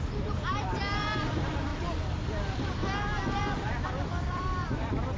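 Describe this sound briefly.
Street traffic with motorbike engines passing, a steady low rumble, under short bursts of people talking in Indonesian.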